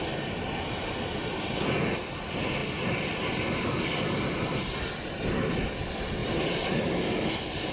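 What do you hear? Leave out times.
Oxy-acetylene torch flame hissing steadily while brazing a 3/8-inch copper refrigerant line.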